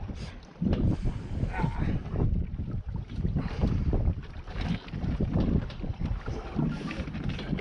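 Wind buffeting the microphone on an open boat at sea: a loud, gusting rumble.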